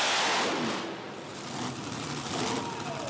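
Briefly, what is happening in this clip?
Multi-engine modified pulling tractor at full power.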